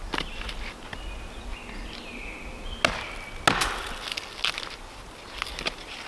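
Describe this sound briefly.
Gränsfors Bruk Outdoor Axe contact splitting small sticks against a log: sharp wooden knocks as axe and stick are struck down together and the wood splits. The knocks come irregularly in small groups, with pauses between.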